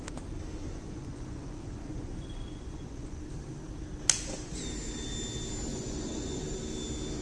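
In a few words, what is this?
ignition key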